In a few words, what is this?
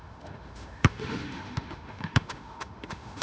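basketball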